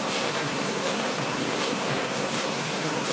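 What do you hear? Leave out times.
Steady rushing noise of a factory floor with plastic injection moulding machines and overhead fume extraction running.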